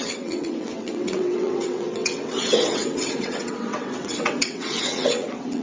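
Metal hand peeler scraping the skin off a yellow cucumber in repeated strokes, with metal clinking against a stainless steel plate.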